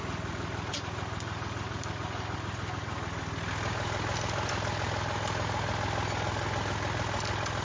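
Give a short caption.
Massey Ferguson 148 tractor's three-cylinder diesel engine running steadily.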